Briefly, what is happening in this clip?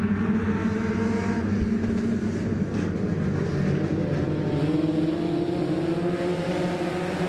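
Several dirt-track race cars' engines running together as they lap the oval, their notes rising and falling as they pass.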